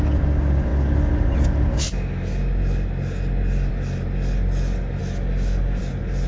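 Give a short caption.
Semi truck's diesel engine running with a deep, steady rumble.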